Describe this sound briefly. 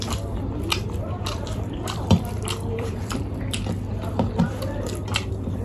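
People eating rice and curry by hand, heard as close-miked chewing with scattered small clicks over a steady low hum.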